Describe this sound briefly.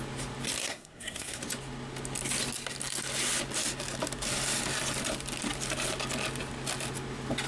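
Cardboard model-kit box being opened and a clear plastic blister tray slid out of it: irregular rustling, scraping and clicking of cardboard and stiff plastic.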